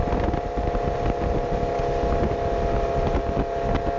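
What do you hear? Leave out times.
Motorcycle engine running at a steady speed with heavy wind buffeting on the camera microphone.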